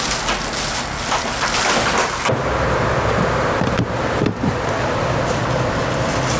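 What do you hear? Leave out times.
Kitchen food-prep noises: plastic bags rustling and crates being handled, with scattered knocks and clatter over a steady background noise.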